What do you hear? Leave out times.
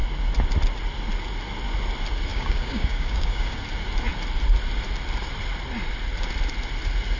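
Ocean surf washing and breaking in the shallows, under a steady low rumble of wind on the microphone.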